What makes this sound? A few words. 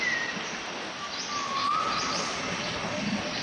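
bird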